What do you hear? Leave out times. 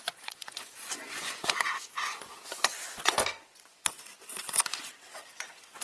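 Handling noise from a camera being taken off its stand and moved about by hand.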